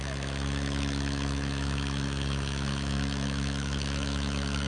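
Diesel engines of a Swaraj 855 and a John Deere 5310 tractor running steadily under heavy load as the two pull against each other in a tug-of-war.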